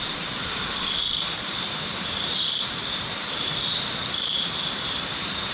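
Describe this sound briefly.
Night-time chorus of calling insects: a steady high-pitched drone.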